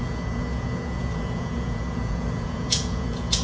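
A handheld lighter being flicked twice near the end: two short sharp clicks, over a steady low hum that the owner finds loud from the kitchen refrigerator.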